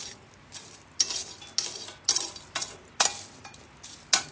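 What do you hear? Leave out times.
Wood fire crackling.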